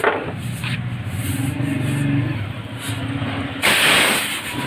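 Deep freezer cooling coil being flushed: pressurised flushing agent spraying out of the open copper tube in a loud hiss about three and a half seconds in, after a low steady hum and a few light clicks.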